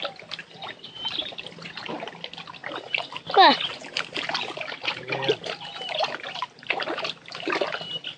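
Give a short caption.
Lake water lapping and trickling against a rocky shoreline in small irregular splashes.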